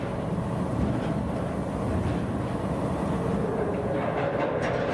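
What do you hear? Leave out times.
Steady low rumble of a small coastal cargo ship's diesel engine running, heard across the water.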